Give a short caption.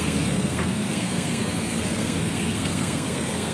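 Steady rumble of road traffic, cars and motorcycles, mixed with wind noise on the microphone.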